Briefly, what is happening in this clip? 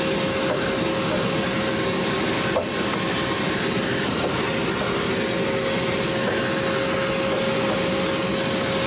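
Shop vac running steadily with a constant whine, its brush nozzle vacuuming packed dust out of a soda machine's condenser coil.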